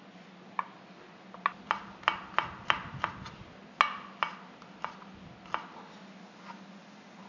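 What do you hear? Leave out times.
Kitchen knife chopping garlic on a wooden cutting board.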